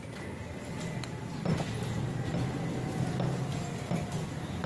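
Butcher's cleaver chopping meat on a wooden chopping block: a series of sharp chops, roughly one a second, starting a little over a second in.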